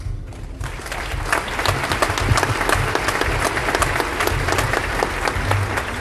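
Audience applauding, starting about a second in and going on steadily as dense, irregular clapping.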